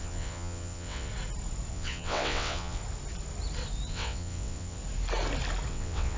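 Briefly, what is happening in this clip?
Water splashing in a shallow river.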